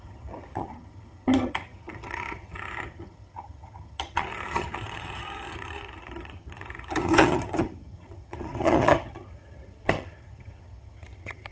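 Clicks and clunks from a VCR's front buttons and tape mechanism, with a brief whirring stretch about halfway through and two louder knocks after it, as the TDK head-cleaning tape is handled in the machine.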